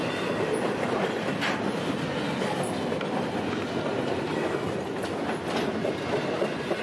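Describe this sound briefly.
Double-stack intermodal freight cars rolling past close by: a steady, loud sound of steel wheels on rail with frequent clicks as the wheels pass over rail joints.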